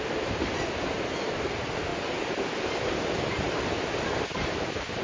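Steady rush of surf breaking along a sandy beach, mixed with wind noise.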